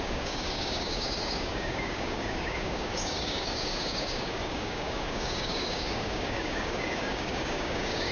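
Outdoor nature ambience: a faint, steady hiss. Over it, a high pulsed trill of about a second repeats every two seconds or so, and there are a few faint short bird chirps.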